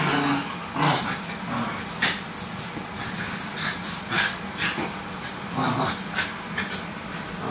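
Two small dogs play-fighting, giving short bursts of playful vocal noises, several times, with scattered sharp clicks of claws on a stone floor.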